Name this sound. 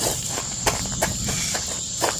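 BB gun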